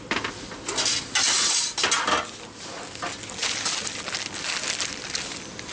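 Irregular bursts of handling noise, rustling and clinking, as bread packages are picked up and moved about at a shelf. The longest, loudest burst comes about one and a half seconds in.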